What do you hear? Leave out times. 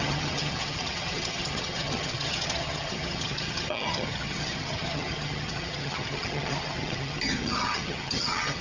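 Steel spoon stirring and scraping a thick onion-tomato masala in a steel kadai, over a steady sizzle of the masala cooking in oil with a little water added.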